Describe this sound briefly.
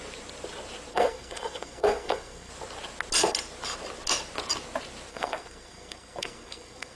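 Loose brass-plated .22 Long Rifle cartridges clinking and rattling in their cardboard box as cats bite and paw at it.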